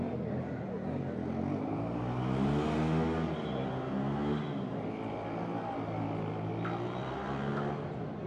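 A motor vehicle's engine running, its pitch rising and falling over several seconds, loudest about two and a half seconds in, with people talking.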